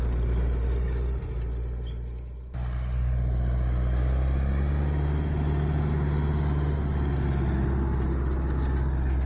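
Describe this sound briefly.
Turbocharged Ursus C-360 tractor's four-cylinder diesel engine running steadily under load while pulling a cultivator through ploughed soil.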